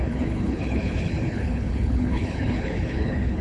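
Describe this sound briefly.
Empty covered hopper cars of a freight grain train rolling past close by: a steady rumble of steel wheels on rail.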